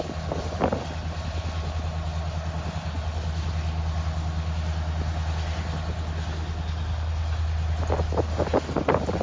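Freight train passing close by: steady low drone of a mid-train diesel locomotive (distributed power unit) pulling away, under the rolling rumble of covered hopper cars. Wheels clack over the rail in short runs shortly after the start and again in the last couple of seconds.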